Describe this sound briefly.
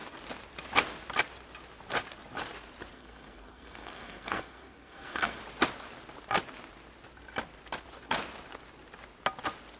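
Irregular sharp chopping strikes on green wood as saplings and branches are cut, with leaves rustling and stems cracking between the strokes.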